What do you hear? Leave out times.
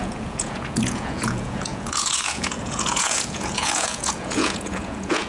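Crispy Popeyes fried chicken skin crunching between the teeth as it is bitten and chewed: a continuous run of crackly bites and chews.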